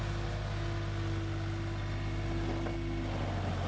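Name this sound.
skid steer engine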